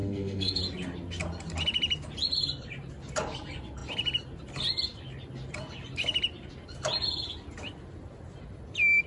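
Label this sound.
canary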